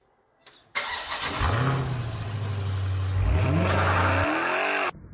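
An engine revving loudly: it starts about one and a half seconds in with a quick rise in pitch, holds a steady note, then climbs again before cutting off suddenly, leaving a quieter steady hum.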